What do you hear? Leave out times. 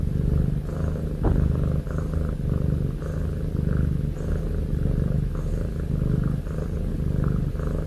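Domestic tabby-and-white cat purring steadily while being stroked on the head, the purr swelling and easing with each breath.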